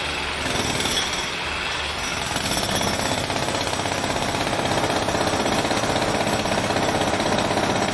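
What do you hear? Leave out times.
Jackhammer breaking pavement in long runs of rapid hammering, easing off briefly between runs.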